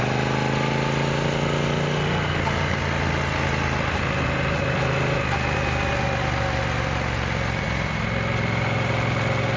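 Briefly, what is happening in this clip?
Triumph Speed Twin 900's parallel-twin engine running under way, heard from the rider's seat.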